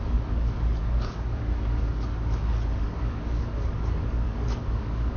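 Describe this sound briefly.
Knife blade shaving curls off a stick in a few short, scraping strokes at irregular intervals. Under them runs a louder, steady low rumble with a faint hum.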